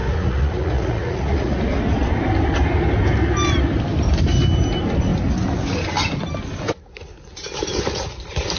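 Outdoor noise of traffic and wind on the microphone, a steady low rumble with a few brief high chirps about three and a half seconds in, cutting off suddenly about six and a half seconds in. After that come quieter scattered clicks and rattles of a metal shopping cart being handled.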